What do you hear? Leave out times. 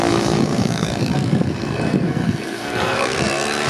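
Amphibious radio-controlled model helicopter in flight overhead.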